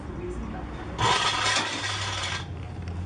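Street noise with a low steady engine hum. About half a second in comes a loud hiss lasting a second and a half, and near the end a single sharp metal knock as aluminium scaffolding poles are handled on a truck deck.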